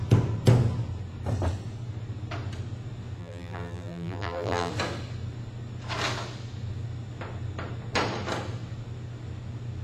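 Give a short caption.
Scattered metallic clinks and knocks of a washer, nut and hand tools being worked onto the threaded belt-tensioning rod of a steel shot-blast machine's elevator head.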